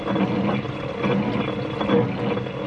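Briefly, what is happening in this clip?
D18 American pumping-unit gearbox running open-topped, its helical gears turning through the oil bath with a steady gear noise and oil splashing. The gear noise comes from a new gear that has not yet worn in to mate with the high-speed gear.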